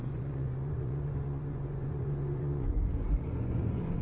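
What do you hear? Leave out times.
Car engine and road rumble while driving slowly in traffic.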